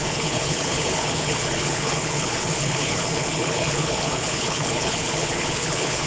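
Beef and white-radish stew simmering in a frying pan, a steady low bubbling over a constant low hum.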